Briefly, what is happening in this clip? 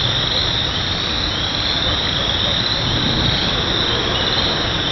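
A steady high-pitched trilling chorus with a fast, even pulse.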